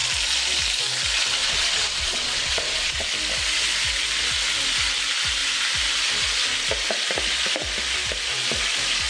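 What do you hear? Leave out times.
Yogurt-marinated chicken hitting hot oil in a kadai and sizzling steadily as it fries on high heat, stirred with a spatula.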